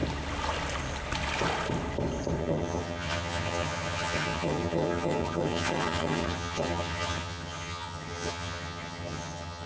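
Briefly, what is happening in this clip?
Small lake waves lapping against the shore, with irregular clusters of quick slaps and splashes over a steady wash of water.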